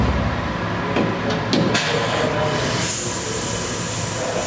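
A few sharp metallic knocks in the first two seconds as a tool holder is fitted by hand into a CNC mill's spindle. From about three seconds in, the steady hiss of a fog-buster coolant mist spraying at the cutting tool takes over.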